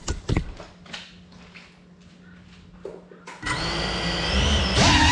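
GEPRC Cinelog35 ducted cinewhoop drone: a few knocks as it is handled on the floor, then about three and a half seconds in its motors spin up into a buzzing whine that gets louder about a second later and wavers in pitch with the throttle as it lifts off.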